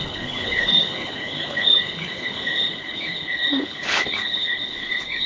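Steady night-time chorus of crickets and other insects, a thin high chirping that pulses continuously. A brief soft noise comes about three and a half seconds in.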